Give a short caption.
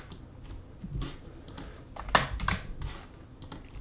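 Typing on a computer keyboard: irregular keystrokes in short runs.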